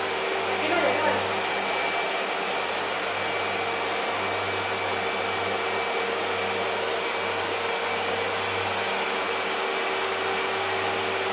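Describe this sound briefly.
Vacuum cleaner running steadily as it sucks up the stream of aerosol dust particles through its hose: a continuous rushing whine with a low hum that wavers.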